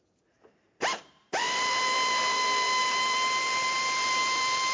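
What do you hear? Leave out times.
Power ratchet with a Phillips bit backing out a grille trim screw.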